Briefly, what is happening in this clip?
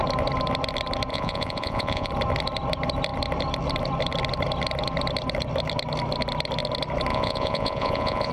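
Honda ATV engine running steadily under way along a dirt track, its pitch rising and falling slightly with the throttle.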